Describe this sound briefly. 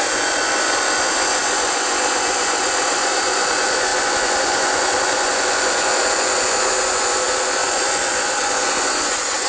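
Ridgid 14-inch abrasive cutoff saw with a composition wheel grinding through 1-1/2-inch square metal tubing with a 3/16-inch wall. A loud, steady grinding whine of the wheel under load.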